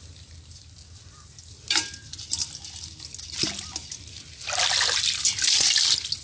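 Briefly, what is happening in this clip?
Water dripping and splashing in irregular short bursts as small fish are picked by hand from a wet bamboo-framed fishing net and dropped into a pot of water, with a few sharp clicks in between.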